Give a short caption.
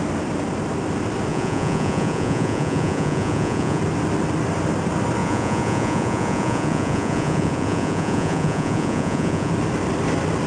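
Semi truck driving at a steady highway speed: a continuous low engine drone mixed with road and wind noise.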